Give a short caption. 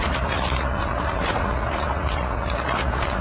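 Road noise from under a Nissan Kix driving on an unpaved road: loud tyre and underbody rumble with constant clicking of grit and small stones against the underside, and a steady hum.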